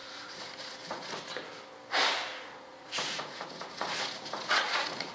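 Paper towel rubbing mold release wax onto the flange of a composite mold, in several short swishing strokes, the loudest a little over one and a half seconds in.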